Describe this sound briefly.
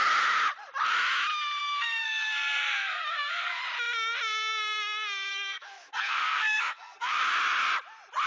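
A person screaming in a series of about six loud, high-pitched cries.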